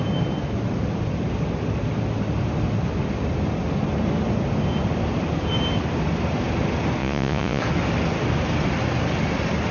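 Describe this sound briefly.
Motor hearse moving slowly, its engine giving a steady low rumble with road noise.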